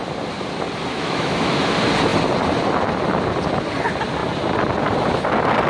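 Rough sea churning and breaking in white water below a semi-tender rig, a steady loud rushing, with wind gusting across the microphone.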